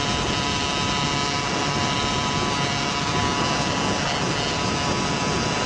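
Case-reed-induction GT90 two-stroke bicycle engine running steadily at high revs while the motorized bicycle cruises at about 50 mph, with wind rush on the microphone. The engine's pitch holds level and does not rise or fall.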